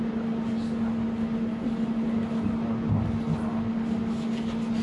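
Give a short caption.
Steady machine hum at a constant pitch, with a few faint soft handling knocks.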